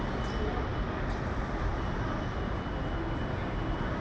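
Loud, steady boat-factory floor noise: a constant mechanical rumble and hiss with a faint high whine running through it. A couple of light clicks come in the first second or so.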